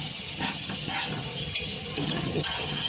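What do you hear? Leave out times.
Minced meat and tomatoes sizzling in hot oil in an aluminium pot.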